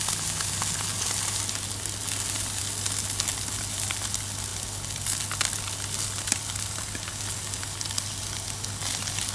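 Bream and crucian carp sizzling on a heavy square-bar steel grill grate over charcoal, a steady hiss with scattered small crackles, as vegetable oil is brushed onto the fish.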